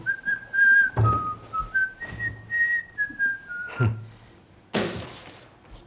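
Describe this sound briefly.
A man whistling a short tune through pursed lips, in clear single notes that step up and down.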